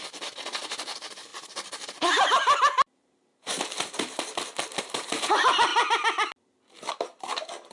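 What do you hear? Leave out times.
A run of short clips cut together: stretches of crackling and clattering full of sharp clicks, each ending in a loud wordless yell from a man.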